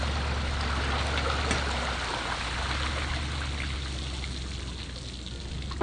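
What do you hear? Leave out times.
Water pouring and trickling off a pontoon boat's tubes and trailer back into the lake as it is hauled up the ramp, a steady splashing hiss.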